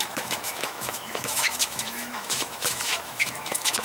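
Players' sneakers scuffing and squeaking on a hard basketball court as they run, with a basketball bouncing as it is dribbled: a string of sharp knocks and a few short squeaks.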